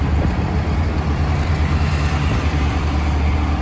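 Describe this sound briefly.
Auto-rickshaw engine running steadily under way, heard from inside the open-sided cab with road and traffic noise.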